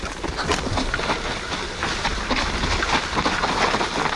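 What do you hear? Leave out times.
Mountain bike riding down a slippery, muddy trail: a steady rough noise of tyres, chain and frame rattle, with many small knocks as it goes over the ground.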